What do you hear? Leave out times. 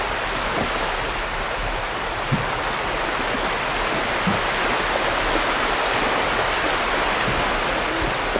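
Steady rush and wash of water, with scattered small knocks and splashes.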